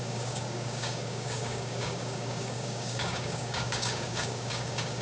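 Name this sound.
spatula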